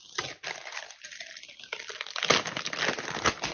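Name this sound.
packaging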